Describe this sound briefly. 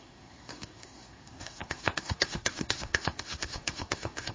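A deck of oracle cards being shuffled by hand.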